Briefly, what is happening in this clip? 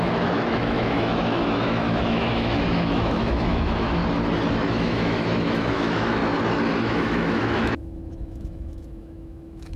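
Twin-engine turboprop airliner's engines and propellers running.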